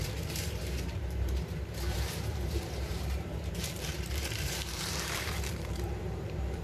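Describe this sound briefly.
Steady low rumble of a gas burner under a pot of soup at the boil.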